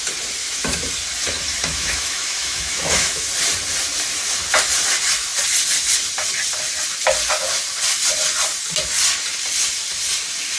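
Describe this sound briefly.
Ramen noodles and mixed vegetables sizzling in a stainless steel skillet as they are stirred, with the utensil clicking and scraping against the pan at irregular moments.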